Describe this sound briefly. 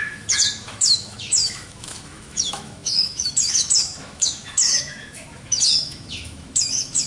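A group of white-eyes kept together in one cage chirping almost without pause: many short, high chirps from several birds, often overlapping.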